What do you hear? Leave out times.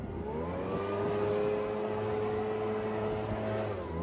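Gas-powered leaf blower engine throttled up and down over and over.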